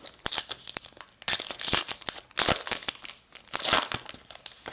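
A baseball card pack's wrapper being torn open and crinkled by hand: a crackling series of rips, three louder ones about a second apart from around two seconds in.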